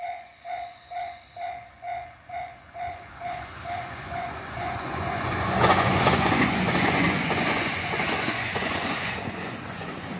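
A railway level-crossing bell dings about twice a second and fades out over the first four seconds, as an electric train draws near. The train then passes close by, its rumble and wheel noise loudest about midway, then slowly dying away.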